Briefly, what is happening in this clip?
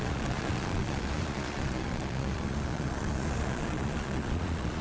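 Steady noise of surf washing on a beach, with wind buffeting the microphone.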